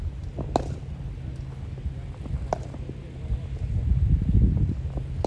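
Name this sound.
wind noise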